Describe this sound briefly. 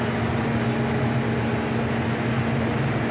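A large engine of the crane or heavy machinery running steadily at constant speed: an even hum with a low steady tone.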